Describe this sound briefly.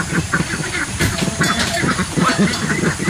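Farmyard poultry calling again and again, in short wavering calls.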